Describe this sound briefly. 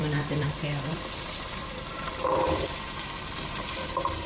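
Meat and onions sizzling in a pot while a wooden spoon stirs and knocks against the pot.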